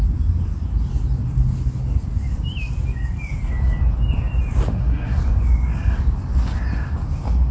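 Outdoor ambience: a steady low rumble, with a bird giving a string of short, wavering calls through the middle and a few sharp clicks.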